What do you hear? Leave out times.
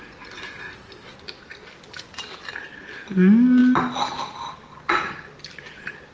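A person chewing a mouthful of salad, with a metal fork clinking against a plate.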